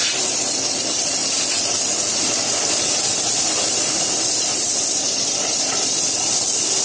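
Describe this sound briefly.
Cleaning spray lance of a foam nebulizer jetting onto a stainless conveyor machine: a steady, unbroken hiss.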